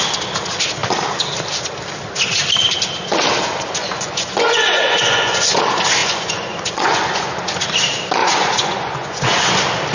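Tennis rally: a sharp racket-on-ball hit every second or so as the ball is struck back and forth, some hits with a short vocal grunt from the player.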